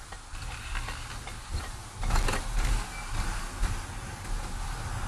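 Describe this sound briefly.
Car engine and road noise heard inside the cabin as the car pulls out of a turn and gathers speed.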